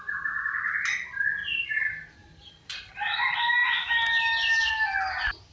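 A rooster crowing twice, each crow lasting about two seconds, the second lower and fuller than the first.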